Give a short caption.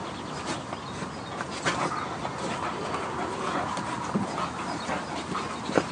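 A group of hounds playing rough in the dirt: quiet scuffling and rustling.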